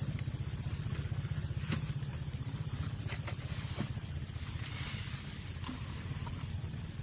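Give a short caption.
Steady high-pitched insect drone over a low rumble.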